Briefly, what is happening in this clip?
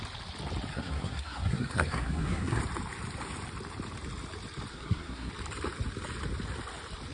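Live fish splashing in the shallows as they are tipped out of plastic crates into a pond, in irregular bursts, over wind buffeting the microphone.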